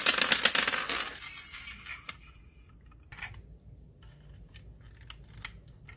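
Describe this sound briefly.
Glass marbles pouring out of a toy dump truck's tipped bed and clattering down a wavy wooden marble-run slope.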